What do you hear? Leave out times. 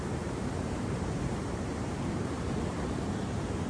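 Steady rush of a river tumbling over a small white-water cascade.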